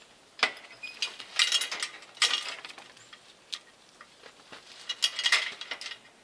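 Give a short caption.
Steel logging chain clinking and rattling in irregular bursts as it is handled and hooked around a log, with a few sharper clanks.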